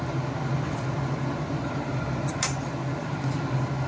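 Steady low mechanical hum, like a fan or motor running, with one sharp click about two and a half seconds in.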